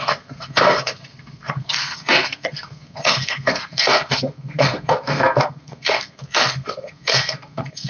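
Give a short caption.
Crinkling plastic and foil packaging as a sealed box of trading cards is unwrapped and its pack taken out.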